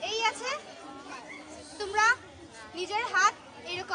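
Young girls' voices: three loud, high-pitched calls with sharply bending pitch, about half a second, two seconds and three seconds in, over a low background of group chatter.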